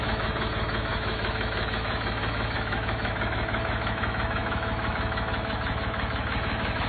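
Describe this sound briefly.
Ford 3600 tractor's three-cylinder diesel engine idling steadily at an even speed.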